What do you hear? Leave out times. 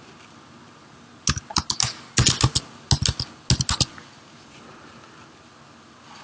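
Computer keyboard being typed on: irregular key clicks in several short bursts.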